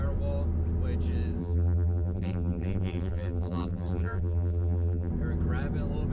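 Steady low drone of the Acura TSX's 2.4-litre K24 four-cylinder engine and road noise, heard from inside the cabin while driving.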